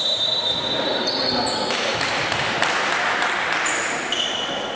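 Basketball game on a hardwood court: sneakers squeaking, the ball bouncing, and voices of players and spectators.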